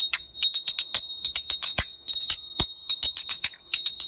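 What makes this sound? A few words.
finger cymbals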